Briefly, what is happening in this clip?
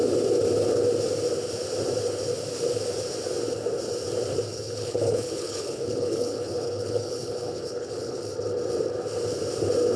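Subaru car driving along a gravel forest road, heard from a camera on its bonnet: steady engine and tyre noise.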